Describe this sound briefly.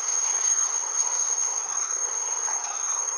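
A continuous, shrill insect drone of forest crickets, held on one steady high-pitched tone over a softer hiss of other insects.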